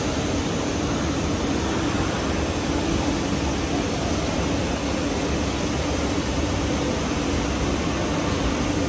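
A CNC machining center's swivelling saw-blade head cutting through a wood panel: a steady, even machine noise with a low hum under it.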